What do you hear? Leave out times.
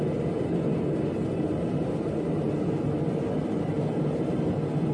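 Hand hammer striking a red-hot steel blade billet (1084 and 15N20 laminate) on an anvil.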